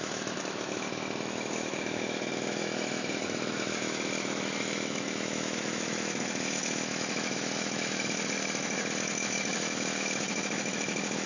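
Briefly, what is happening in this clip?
Electric RC model airplane's E-flite Power 60 motor and propeller running in flight: a steady drone with a constant high whine, swelling a little and easing off again.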